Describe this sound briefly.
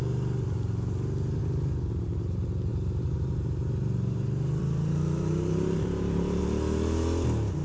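2006 Ducati Monster 620's air-cooled L-twin engine running under the rider.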